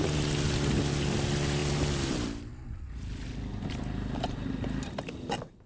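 A motor engine running steadily under a loud hiss, its pitch dropping as it cuts out about two and a half seconds in. A quieter low rumble with a few sharp clicks follows.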